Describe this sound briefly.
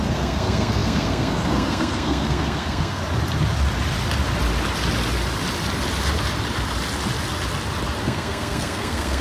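Steady vehicle rumble with road or track noise, no single event standing out.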